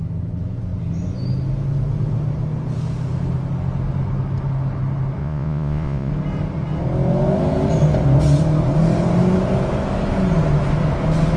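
Car engine heard from inside the cabin of a moving car, running at a steady cruise, then revving up about halfway through as the car accelerates. Near the end the pitch briefly drops and climbs again.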